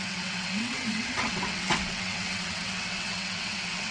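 Steady low hum and hiss of room tone, with one light click about two seconds in as the glass display panel is handled.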